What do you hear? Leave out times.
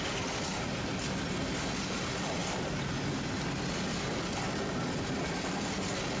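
Freight train of open-top steel-wheeled coal cars rolling steadily past at close range: a continuous rumble of wheels on rail with clatter over the rail joints. Faint high wheel squeals come and go.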